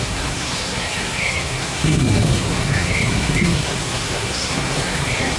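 Outdoor storm ambience: scattered short bird chirps over a steady low noise, with a low rumble of thunder that swells about two seconds in and fades over a second or two.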